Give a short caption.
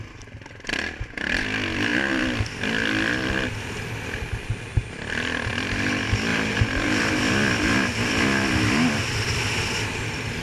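Motocross bike engine heard from on board, revving hard and easing off again and again as it is ridden round a dirt track, pitch rising and falling through the throttle changes, with occasional sharp knocks.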